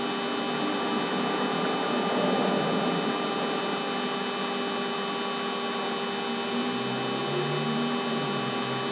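Steady electrical hum with hiss, several constant tones held throughout: low-level recording noise.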